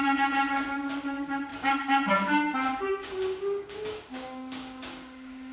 Centralna Postaja, Koroška cesta, Maribor - sonic fragment from performance Bič božji
Maribor, Slovenia